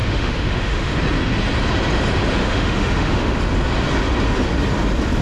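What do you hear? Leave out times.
Freight cars of a mixed freight train (tank cars, covered hoppers and boxcars) rolling steadily past: a continuous rumble of steel wheels on the rails, with faint wheel clicks over the rail joints.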